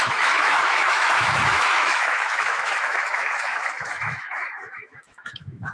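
Audience of a room-sized group applauding, rising quickly at the start, holding steady, then thinning out and dying away in the last second or so.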